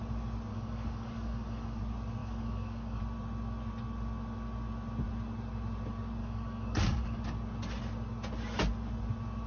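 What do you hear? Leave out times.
Steady hum of a running air-conditioner unit, with a few sharp knocks and clatters of things being handled now and then.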